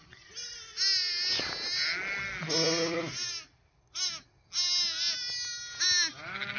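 Newborn Zwartbles lambs bleating, high wavering calls one after another with a short lull about halfway, and a few deeper ewe bleats among them: lambs and mothers calling to find each other.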